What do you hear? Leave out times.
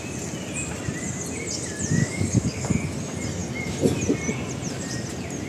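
Birds chirping repeatedly in short gliding calls over a steady background hiss of outdoor ambience, with a few soft low thuds.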